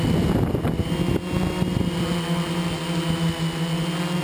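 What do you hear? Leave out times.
Multirotor drone's electric motors and propellers running steadily in hover, heard from the camera on the drone: a steady hum under a high whine that wavers slightly.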